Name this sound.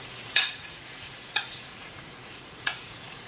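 frying pan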